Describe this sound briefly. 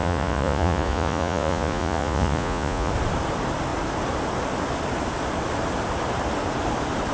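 Many jets of a plaza fountain splashing steadily into the pool: an even rush of falling water.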